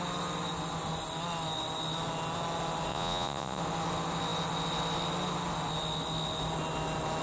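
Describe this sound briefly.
Walkera Voyager 3 quadcopter's four brushless motors and propellers, heard from the onboard camera.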